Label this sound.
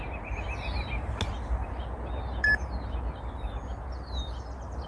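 golf club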